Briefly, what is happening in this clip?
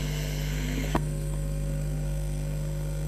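Steady low electrical mains hum.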